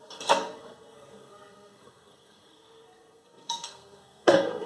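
Stainless steel mixer jar and lid clanking as they are handled and set down: a few separate metallic knocks, the loudest about four and a half seconds in.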